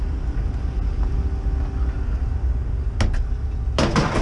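Lengths of aluminium scrap knocking and clattering as they are loaded into the back of a minivan: one short knock about three seconds in, then a louder clatter near the end. A steady low rumble runs underneath.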